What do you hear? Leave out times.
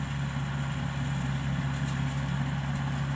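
Vietnamese-built rice combine harvester running steadily as it moves through the paddy cutting and threshing rice, a constant low engine drone with the mechanical hum of the machine above it.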